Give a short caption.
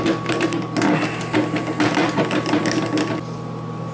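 Screwdriver backing out the metal screws that hold a case fan under a PC case's top mesh panel.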